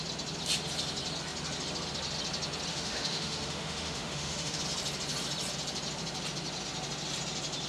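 Small ground firecrackers burning on concrete: a steady fizzing crackle, with one sharper pop just under a second in.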